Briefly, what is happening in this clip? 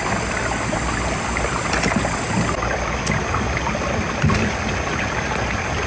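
Steady rushing of flowing water, like a stream, with a few thin, steady high-pitched tones over it.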